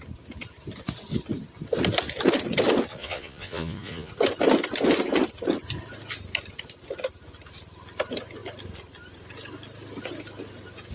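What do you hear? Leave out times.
Car being driven slowly over a rough, unpaved road: a steady low engine hum under irregular knocks and rattles from the bumps.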